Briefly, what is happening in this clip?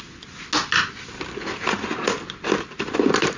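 A taped cardboard mailer being handled and moved.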